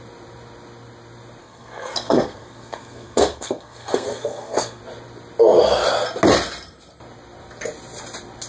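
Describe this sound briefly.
Barbell with bumper plates set down and dropped on a concrete floor: a few sharp thuds and clanks.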